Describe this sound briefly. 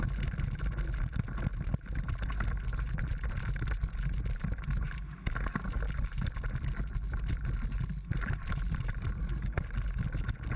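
Mountain bike riding downhill over a rough, wet forest trail, heard from a handlebar-mounted camera: continuous rattling and clattering of the bike and camera mount over bumps, with wind buffeting the microphone as a loud, steady rumble.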